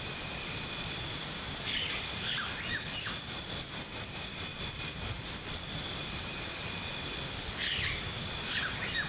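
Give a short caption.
Insects trilling outdoors.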